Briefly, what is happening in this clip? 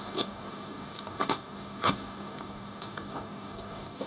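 A wipe rubbing over a painted paper card, a faint scrubbing hiss.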